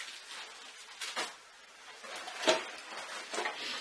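Cardboard and plastic wrap rustling and knocking as a satellite speaker is unpacked by hand: three short bursts, the sharpest nearly three seconds in.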